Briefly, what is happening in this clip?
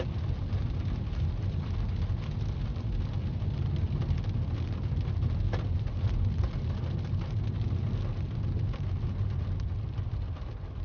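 Rain on a car's windscreen and body heard from inside the car, over a loud low rumble of the moving car.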